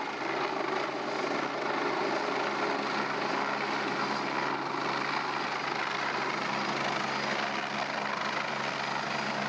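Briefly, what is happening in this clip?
Air ambulance helicopter's rotor and turbine running loud and steady as it descends and comes in to land.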